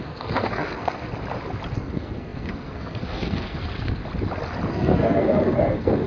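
Wind buffeting the microphone over choppy sea water splashing around a sea kayak, growing louder near the end.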